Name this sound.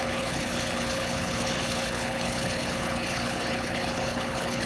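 welder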